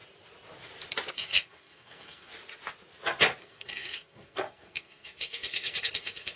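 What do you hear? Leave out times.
Steel parts being handled and fitted by hand: scattered clicks and knocks of bolts, nuts and small rollers against steel plates, with several stretches of rustling and scraping.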